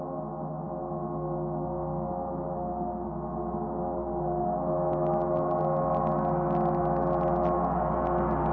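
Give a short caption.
Large chau gong played with a soft felt mallet in a continuous roll: a sustained wash of many overlapping tones that swells steadily louder.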